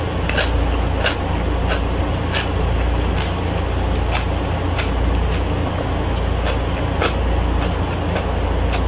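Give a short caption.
Close-miked eating sounds.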